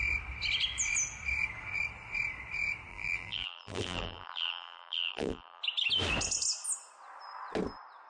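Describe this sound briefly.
Birds chirping.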